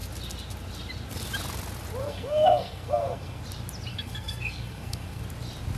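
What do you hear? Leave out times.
House sparrows chirping and fluttering as they feed.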